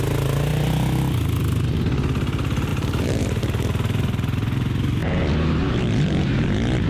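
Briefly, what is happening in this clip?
Motocross race quad (ATV) engine running hard on the track, its pitch repeatedly climbing as it accelerates and dropping as it shifts or backs off.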